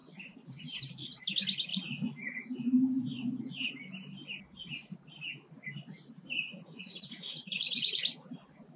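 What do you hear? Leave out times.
Small birds chirping in many short, irregular notes.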